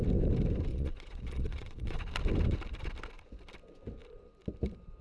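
Heavy rumbling buffeting on a body-worn camera's microphone as the wearer runs, mixed with footfalls and rattling gear. The rumble eases about three seconds in, leaving scattered sharp knocks and clicks.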